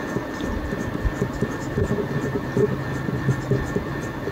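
Pen writing on paper, with faint, irregular scratching strokes as a word is written out by hand.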